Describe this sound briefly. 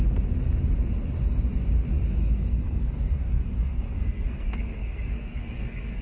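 A car's engine and tyres on wet asphalt, heard from inside the cabin: a steady low rumble that rises and falls with speed and eases briefly as the car slows.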